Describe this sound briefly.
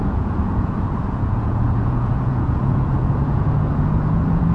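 An engine running over a steady low rumble, its pitch rising and falling slowly several times.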